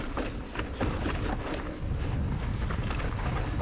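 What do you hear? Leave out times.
Mountain bike riding fast down a rocky, gravelly dirt trail: tyres crunching over stones and the bike rattling over bumps, under a heavy low rumble of wind on the microphone.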